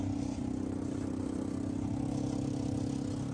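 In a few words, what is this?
vehicle engine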